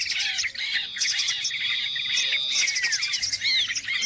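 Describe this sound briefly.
Dense, unbroken chattering of many small birds: overlapping quick chirps, squeaks and twittering calls, loud and steady throughout.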